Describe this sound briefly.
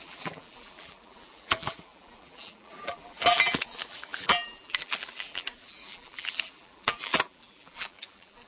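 Irregular metallic clicks, clinks and knocks from the brass case and numbered thimble carousel of an antique pigeon-racing timing clock being handled, with faint fine ticking in the quieter stretches between.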